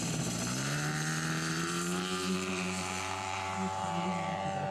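A motor spinning up: its pitch rises over about a second, then it runs steadily at a constant pitch.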